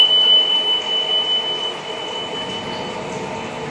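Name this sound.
ringing tone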